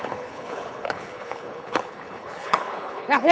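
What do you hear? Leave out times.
Ice hockey play heard rinkside: skate blades scraping and carving on the ice, with sharp clacks and knocks of sticks and puck and thuds against the boards.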